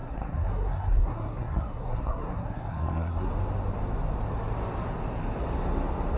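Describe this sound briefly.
City street traffic: a steady low rumble of car engines and tyres passing on the road.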